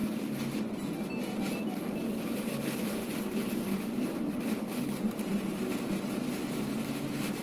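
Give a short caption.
Steady road and wind noise of a car driving along, heard from inside the car.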